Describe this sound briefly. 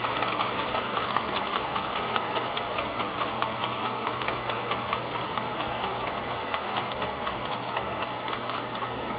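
Star MP312F-24-A dot matrix printer mechanism running.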